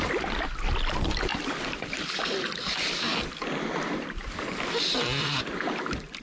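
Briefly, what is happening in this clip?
Water sounds close to the microphone, with scattered clicks and handling rustles, as the angler works a fly rod and line in the water.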